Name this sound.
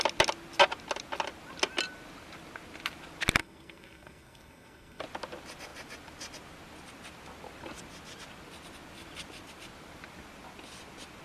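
car parts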